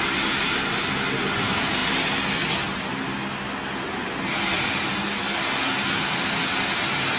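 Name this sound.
laser cutter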